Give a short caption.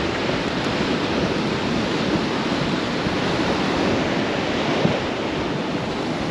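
Steady rush of ocean surf mixed with wind buffeting the microphone.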